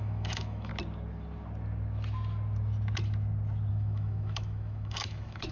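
Light clicks and knocks of a rifle being handled on a shooting bench while the shooter settles in behind the scope, over a steady low hum.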